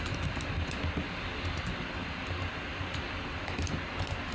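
Keystrokes on a computer keyboard: a quick run of clicks in the first second, a pause, then another run near the end.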